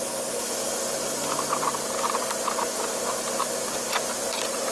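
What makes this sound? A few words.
pipe fitting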